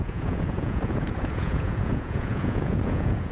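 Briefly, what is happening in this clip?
Wind buffeting the microphone over the hiss of small waves breaking and washing in shallow surf.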